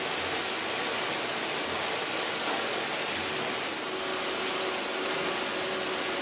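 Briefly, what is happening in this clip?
Steady hiss and hum of fish-processing machinery: the conveyor belts of a fish trimming flowline running, with plant ventilation.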